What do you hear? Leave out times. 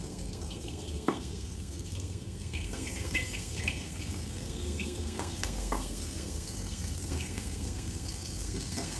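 Hot oil sizzling in a large iron wok as an egg fries.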